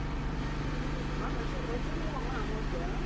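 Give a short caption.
Generator engine running at a steady speed, an even, unbroken hum.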